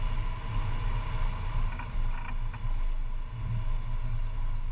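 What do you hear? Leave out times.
Case IH 1455 XL tractor's straight-piped turbocharged six-cylinder diesel running hard and steady under way, with a high turbo whistle.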